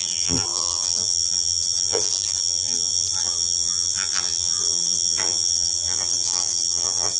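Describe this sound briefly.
A steady, high-pitched chorus of forest insects shrilling without a break. A few faint clicks and handling sounds come through.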